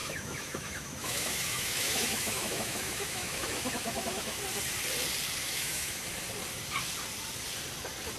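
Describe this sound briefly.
Chickens clucking.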